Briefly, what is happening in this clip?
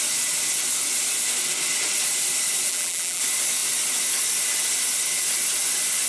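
Vertical band saw resawing a sal wood log: a loud, steady, high hiss of the running blade cutting through the timber, shifting slightly in tone a few times.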